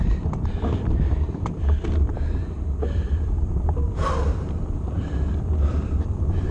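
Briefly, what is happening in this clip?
Wind rumbling on the camera's microphone while a mountain bike is ridden slowly along a concrete hilltop path.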